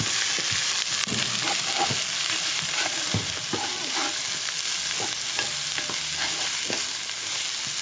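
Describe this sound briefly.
Chopped onions frying in butter in a cast-iron Dutch pot over charcoal, sizzling steadily while a wooden spoon stirs and scrapes them.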